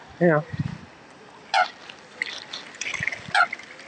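Three short, sharp calls from mute swans and Canada geese crowding in to be fed, about one every one and a half to two seconds, with fainter scattered calls in between.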